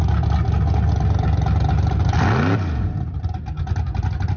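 Burnout pickup truck's engine running loud, with a quick rising rev and a burst of noise about two seconds in, then settling back to a lower, steady running sound.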